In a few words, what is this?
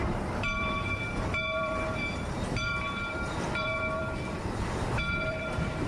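locomotive bell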